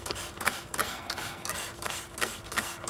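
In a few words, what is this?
spray bottle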